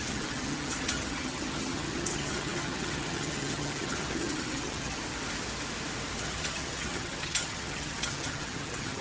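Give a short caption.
Steady rainfall, an even hiss of rain landing on wet ground and surfaces, with four sharp ticks of drops standing out above it.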